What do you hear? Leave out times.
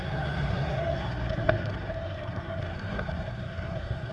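Quad bike (ATV) engine running steadily, its pitch easing up and down with the throttle, heard from a camera mounted on the quad.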